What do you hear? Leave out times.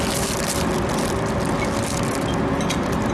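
Clear plastic bag around a gingerbread cookie crinkling faintly as it is worked open, over the steady hum and murmur of a large busy hall.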